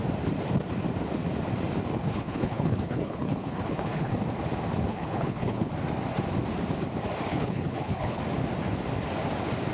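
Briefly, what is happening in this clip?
Heavy wind buffeting a microphone held out of the window of a moving steam-hauled train, over the steady running noise of the train, whose locomotive is the LNER K4 2-6-0.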